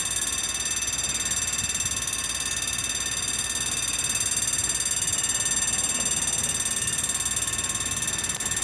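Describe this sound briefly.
Level-crossing warning bell ringing rapidly and without a break, a fast mechanical clatter with steady ringing tones over it, the signal that a train is approaching and the barriers are down.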